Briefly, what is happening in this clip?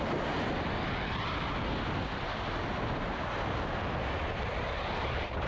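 Steady rushing noise of a fast ride down a long dry slide: wind buffeting the camera's microphone and the sled running over the slide's mat track.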